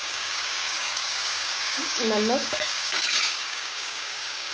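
Chopped jackfruit and onions frying in a little oil in a steel kadhai, a steady sizzle. A click and a brief rattling scrape of the spoon come about three seconds in.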